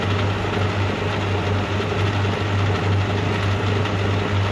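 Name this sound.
metal lathe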